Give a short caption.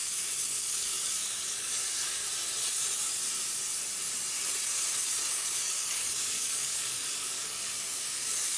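A 105 A Hypertherm plasma torch on a CNC plasma table cutting metal plate: the arc and gas jet give a loud, steady, high hiss.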